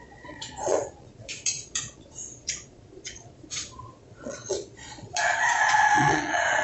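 Spoon and fork eating noodles from a bowl, a run of short light clicks and mouth sounds, then a drawn-out animal call lasting about two seconds near the end.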